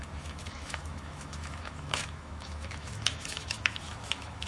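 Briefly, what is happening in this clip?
A sheet of paper being folded and creased by hand on a plastic-covered table: scattered faint crinkles and sharp little ticks as the paper is pressed flat, over a steady low hum.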